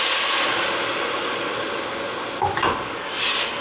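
Water poured onto hot caramelized onions and spices in a stainless steel pot sizzles, hissing loudest at first and dying away over about two seconds. Near the end come two light knocks.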